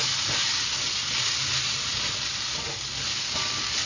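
Shrimp, snow peas and black fungus stir-frying in oil in a stainless steel wok, a steady sizzling hiss as a spatula stirs them, with a few light clicks of the spatula against the pan near the end.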